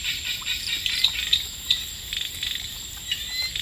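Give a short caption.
Rice-paddy chorus of small frogs and insects.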